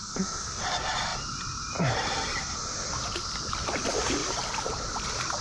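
Hooked carp splashing at the surface, with scattered splashes and clicks, over the steady buzzing drone of a Brood X periodical cicada chorus.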